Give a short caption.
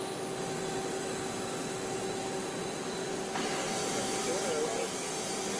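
Machine-shop noise from a running CNC lathe: a loud steady hum with several held whining tones.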